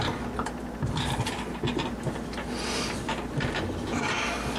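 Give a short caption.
Plastic parts of a dishwasher sump being handled and fitted by hand: irregular clicks, knocks and scraping as a wiring plug is pushed home and a plastic piece is set into place.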